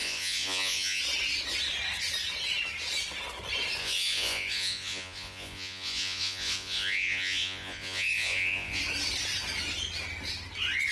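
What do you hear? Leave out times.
Newborn hamster pups squeaking: a stream of short, high-pitched chirps and squeaks, some rising in pitch, over a crackle of seed husks shifting in the bedding.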